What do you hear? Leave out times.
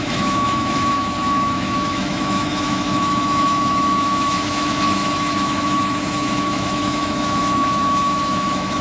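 Steady workshop machinery noise.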